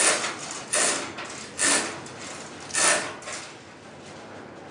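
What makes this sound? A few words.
gantry crane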